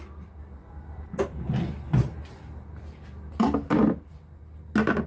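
Kitchen cabinet and utensil knocks and clatter: a few short, sharp knocks, the loudest a double clatter about four seconds in, with one more near the end.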